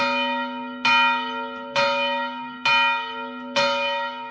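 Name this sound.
church bell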